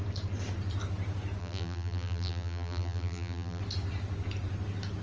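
People chewing rice and mutton curry eaten by hand, with short wet mouth smacks and clicks at irregular moments. A steady low hum runs underneath.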